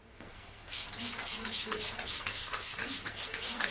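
Trigger spray bottle misting a plant, pumped rapidly: a quick regular train of short hissing sprays, about five a second, starting about a second in.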